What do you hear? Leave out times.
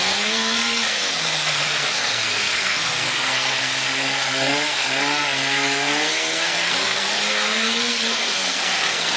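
1996 Polaris Indy snowmobile's two-stroke engine under way, its pitch rising and falling again and again as the throttle is opened and eased.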